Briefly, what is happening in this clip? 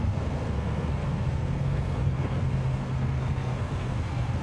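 Quarter-scale radio-controlled shovelnose hydroplane running at speed across the water.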